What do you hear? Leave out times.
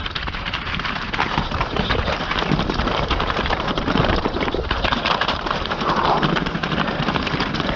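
Mountain bike tyres crunching over loose scree at speed, with a dense clatter of stones and the bike rattling over the rocks.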